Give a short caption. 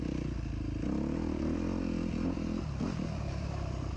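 ATV engine running continuously while riding, its note rising and falling with the throttle, with rattles and knocks from the machine over rough ground.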